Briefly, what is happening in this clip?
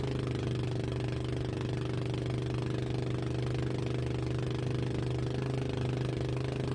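Motorboat engine running steadily under way while towing a banana boat, its pitch wavering slightly now and then, over a hiss of wind and water.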